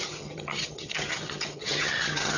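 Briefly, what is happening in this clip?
Paper sheets being leafed through by hand: soft rustles and a few crisp page flicks.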